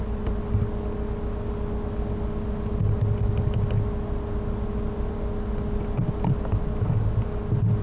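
A few scattered clusters of computer keyboard keystrokes over a steady electrical hum.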